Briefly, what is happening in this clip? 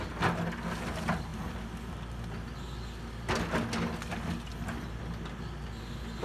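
SANY SY135C hydraulic excavator's diesel engine running steadily while it digs into shale.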